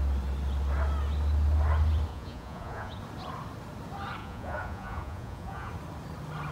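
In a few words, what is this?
dog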